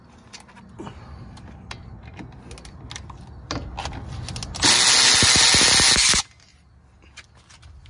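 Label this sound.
cordless ratchet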